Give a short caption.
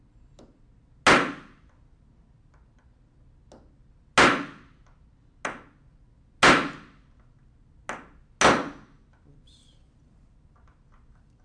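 Ball-peen hammer striking a steel pin punch to drive a stuck taper pin out of a part held in a metal jig.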